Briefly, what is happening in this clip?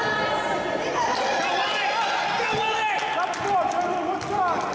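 Basketball bouncing on a hardwood gym floor during play, with spectators' overlapping talking and shouting throughout.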